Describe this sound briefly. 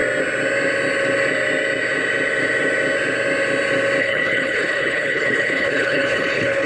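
Radio-controlled scale Hitachi Zaxis 330 excavator running steadily while its boom and bucket work, a continuous mechanical whine made of several steady tones over a fast, even buzz.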